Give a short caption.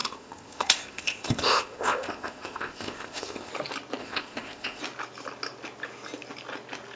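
Close-miked chewing and biting of meatballs and sausage in rosé sauce, with many small wet mouth clicks throughout.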